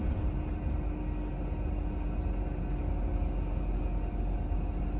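Steady low rumble of a vehicle driving, with a constant hum underneath.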